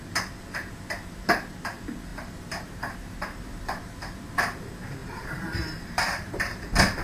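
Plastic juggling clubs clacking into the hands as they are caught, a regular click about two to three times a second, with a few louder knocks.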